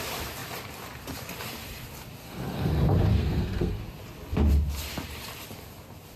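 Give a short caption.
Golden retriever scuffling and playing rough with a towel on the floor.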